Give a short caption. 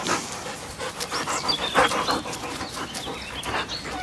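Domestic tabby cat meowing a few times.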